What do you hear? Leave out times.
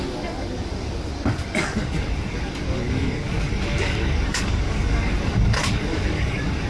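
Running passenger train heard from inside the coach: a steady low rumble with a few sharp knocks spread through it, under indistinct voices of people talking.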